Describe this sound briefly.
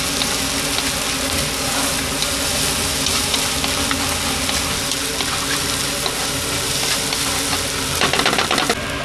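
Mi goreng noodles sizzling in a hot pan over a gas burner as they are stir-fried with a wooden spatula, with scattered knocks of the spatula on the pan.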